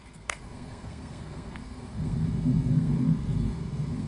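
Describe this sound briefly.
Thunder rumbling low.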